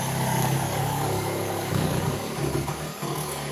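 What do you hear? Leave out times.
Cordless jigsaw running and cutting a hole through a wooden panel.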